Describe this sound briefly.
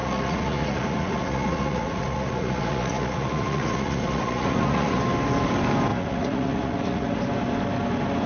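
Cog railway train running steadily: a low rumble of the drive and wheels under a steady engine hum and whine, heard from aboard.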